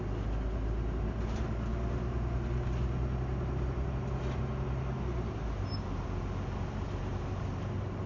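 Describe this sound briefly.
A Volvo bus's engine and road noise heard from inside the cabin, running steadily as the bus drives along.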